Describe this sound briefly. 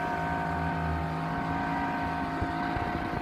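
Suzuki V6 off-road 4x4's engine running hard at high revs as it churns its mud tyres through deep snow.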